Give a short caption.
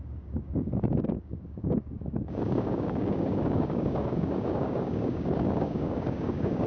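Steady rush of water as the ferry Coho's bow cuts through the sea and throws up spray, with wind on the microphone.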